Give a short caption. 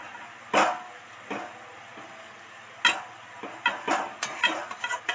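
A metal spatula stirring a thick, sticky tamarind pickle in a metal karahi, scraping and clinking against the pan. The strokes come in clusters with pauses between them.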